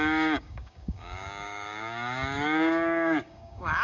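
A cow mooing. One long moo ends about half a second in, then a second, louder long moo rises a little in pitch and cuts off sharply near the end.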